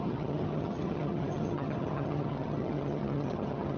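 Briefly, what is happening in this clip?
Running noise inside an Osaka Municipal Subway 66 series train at speed: a steady rumble of wheels on rail, with a few short sharp clicks.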